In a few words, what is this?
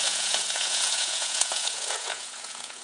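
frying rice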